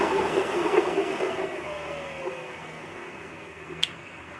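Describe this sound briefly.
Electric air blower's motor blowing dust out of a car stereo's chassis and circuit board.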